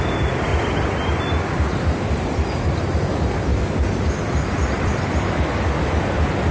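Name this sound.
ambience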